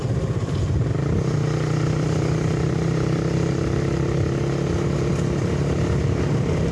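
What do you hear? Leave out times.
Motorcycle engine running steadily at cruising speed, heard from the seat while riding.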